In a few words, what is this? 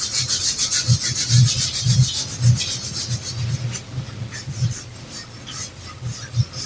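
coloured pencil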